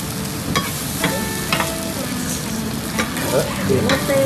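Okonomiyaki sizzling steadily on a hot iron griddle. Metal spatulas clack and scrape against the griddle plate several times, sharp and brief.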